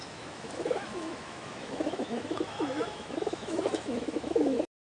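Feral rock pigeons cooing, one low coo after another, thicker toward the end, then cutting off suddenly.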